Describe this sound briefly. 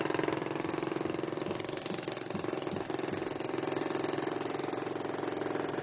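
Dongcheng electric demolition hammer chiselling into a hard reinforced-concrete floor slab.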